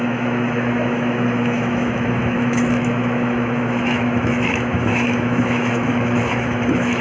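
Soft squishing and faint clicks of a hand tossing jamun fruit with salt and sugar in a steel bowl, over a steady background hum and hiss.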